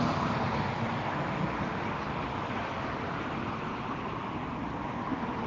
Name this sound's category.
Sound effects > Vehicles